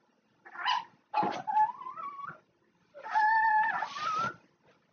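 A dog whining: about three high, wavering whines, each held from a moment to over a second, with short gaps between.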